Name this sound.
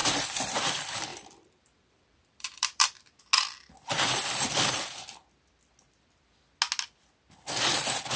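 metal charms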